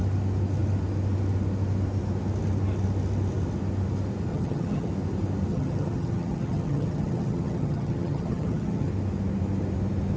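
Steady engine-and-propeller drone of a de Havilland DHC-3 Otter floatplane in flight, heard inside the cabin: a deep hum, with a second, higher hum growing stronger about halfway through.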